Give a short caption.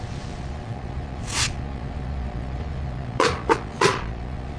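A steady low hum.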